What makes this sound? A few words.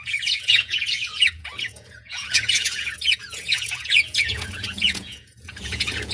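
budgerigar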